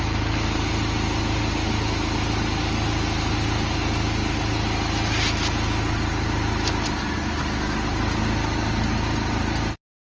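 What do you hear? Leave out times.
Honda Civic four-cylinder engine idling steadily, heard from inside the cabin, holding its idle after the idle-drop fault was fixed.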